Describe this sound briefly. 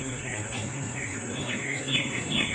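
Birds chirping over a steady, high insect drone.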